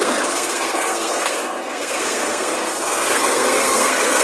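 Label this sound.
garbage truck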